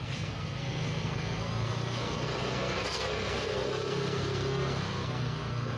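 Motor-vehicle traffic: a low, steady engine hum that grows louder through the middle and eases off near the end.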